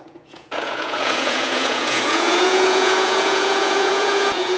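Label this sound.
blender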